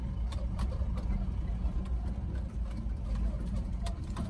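Mahindra Bolero pickup's diesel engine running at low speed on a rough dirt track, heard from inside the cab as a steady low rumble. Several short sharp knocks and rattles are scattered through it.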